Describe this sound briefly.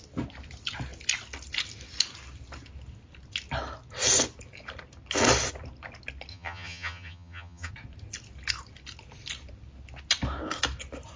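Close-miked eating: crunchy bites and chewing of radish kimchi with spicy fire noodles, with many small wet clicks and crackles. Several loud slurps of noodles cut through.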